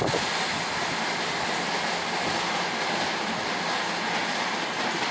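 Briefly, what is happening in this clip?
12301 Howrah–New Delhi Rajdhani Express passing through a station at high speed without stopping.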